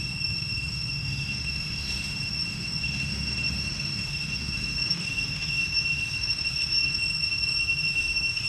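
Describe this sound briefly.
Steady, unbroken high-pitched insect drone, one held tone with a fainter higher overtone, over a low background rumble.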